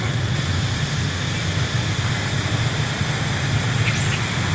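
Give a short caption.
Steady high drone of insects.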